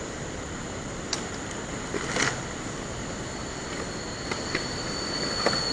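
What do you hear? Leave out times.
A high, steady insect drone fills the air over a constant high hiss of insects.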